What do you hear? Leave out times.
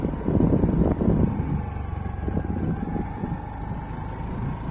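Motorbike riding along a rough, potholed road: a steady engine tone with wind rushing over the microphone, broken by a few knocks and rattles from bumps.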